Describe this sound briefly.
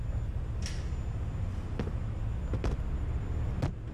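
Handling noise around a partly dismantled scooter engine: about ten scattered sharp clicks and knocks.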